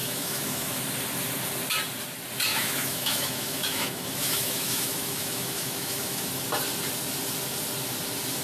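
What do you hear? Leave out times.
Diced pork belly and dried tofu sizzling in oil in a wok while a spatula stirs and scrapes them. Irregular sharp clicks of the spatula against the wok sit over the sizzle, with a steady low hum beneath.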